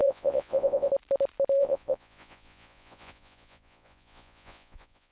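Morse code beeps: a single steady tone keyed on and off in dots and dashes for about two seconds, over crackling radio static. The static fades away over the following seconds.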